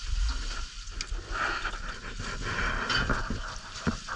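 Wind buffeting the microphone over the steady low rumble of an outrigger boat under way, with a few short knocks near the end.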